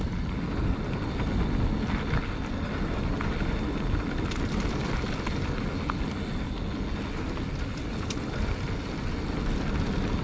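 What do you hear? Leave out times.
Steady rumbling rush of wind on the microphone and tyres rolling over dirt as a mountain bike is ridden on a lap, heard from a camera on the bike or rider.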